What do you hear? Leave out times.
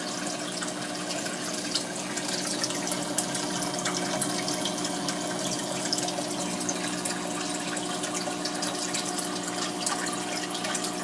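Aquarium filter running: water trickling and splashing into the tank, with a steady hum and scattered small drips.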